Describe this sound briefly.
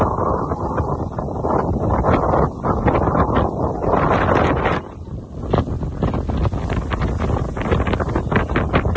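Loud wind buffeting a phone's microphone, gusting and fluttering.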